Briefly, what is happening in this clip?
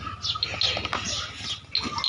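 Small birds chirping again and again.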